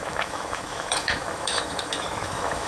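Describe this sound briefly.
Pot of chicken stock and vegetables simmering: a quiet steady bubbling with scattered small pops and clicks.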